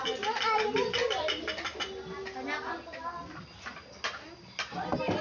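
Children talking, with scattered light clicks and taps of spoons against plates as they stir paste.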